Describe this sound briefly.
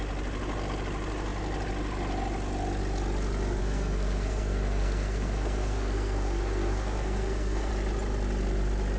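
A small boat's motor running steadily at low speed.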